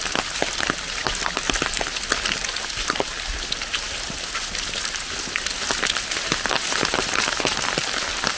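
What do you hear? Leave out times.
Rain falling in woodland: a steady light hiss with many irregular, sharp drops landing close by.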